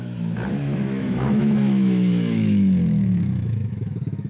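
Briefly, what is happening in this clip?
Single-cylinder motorcycle engine revving as the bike approaches, growing steadily louder, its pitch climbing and dropping back several times as it goes up through the gears.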